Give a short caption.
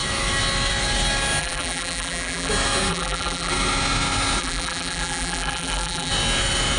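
Handheld electric heat gun running steadily.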